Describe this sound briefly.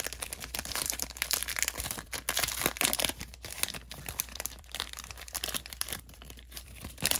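Foil wrapper of a Panini Phoenix basketball card pack crinkling and tearing as it is ripped open by hand.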